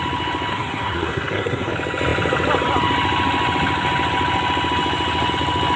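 Single-cylinder diesel engine of a two-wheel hand tractor running under way, a fast, steady train of thumps. It grows a little louder about two seconds in.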